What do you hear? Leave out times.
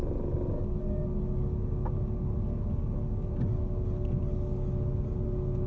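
Boat engine running steadily with a deep rumble and a steady hum.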